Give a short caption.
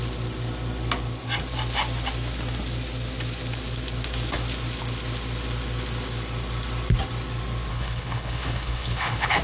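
Cornbread flitters frying in lard in a skillet, a steady sizzle, with scattered clicks and scrapes of a metal spatula against the pan as they are turned.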